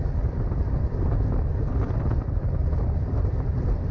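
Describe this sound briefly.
Steady low rumble of wind buffeting an action camera's microphone while a road bike is ridden at racing speed.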